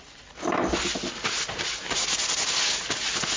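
A paper towel scrubbing and rustling as grease is wiped off a rotary hammer's gear housing and cylinder, with a knock under a second in and a few small clicks.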